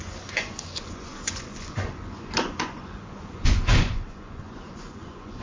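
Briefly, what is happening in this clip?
A few sharp knocks and clatters.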